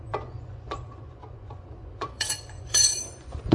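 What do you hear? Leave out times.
Metal tools and brake parts being handled and set down: scattered light clicks.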